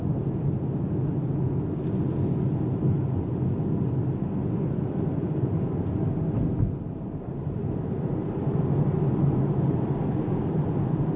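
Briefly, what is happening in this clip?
Low, steady road and tyre noise heard inside the cabin of a Polestar 2 Long Range Dual Motor electric car on the move, with no engine note.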